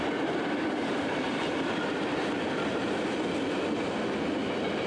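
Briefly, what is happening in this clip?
CSX freight train's cars rolling past on the rails, a steady loud wheel-and-rail noise that runs on without pause.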